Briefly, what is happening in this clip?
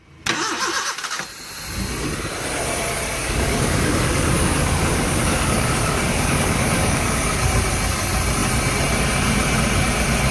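Hindustan Contessa's Isuzu four-cylinder MPFI petrol engine being started.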